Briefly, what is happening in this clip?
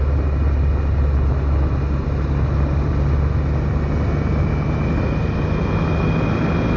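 Triumph Sprint GT motorcycle's three-cylinder engine under way at road speed.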